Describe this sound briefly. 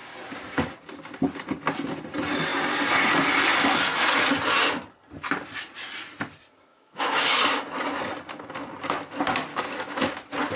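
Cardboard figure box being handled and opened by gloved hands.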